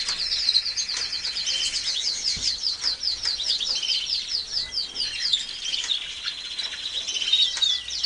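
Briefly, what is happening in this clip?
Red-factor canaries singing: a continuous run of high chirps and warbling phrases.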